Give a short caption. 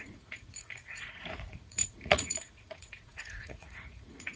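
Cat chewing a piece of fried chicken.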